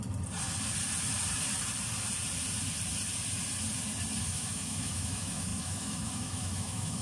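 Chicken broth poured from a steel bowl into a pot on the stove: an even hiss of liquid streaming and splashing in, starting about half a second in, over a steady low rumble.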